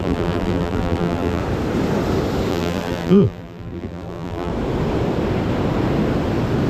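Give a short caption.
Lake Superior surf breaking and washing over a rocky cobble shore, a steady rushing that swells and eases, with wind buffeting the microphone.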